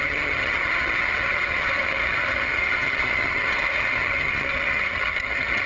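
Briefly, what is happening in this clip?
Dirt-track race car engine at racing speed, heard from inside the cockpit. Its pitch rises and falls again and again through the laps, over a steady rushing noise.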